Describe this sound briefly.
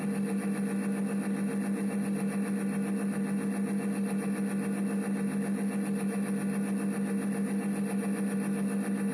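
Diesel locomotive engine sound running steadily, a constant droning hum.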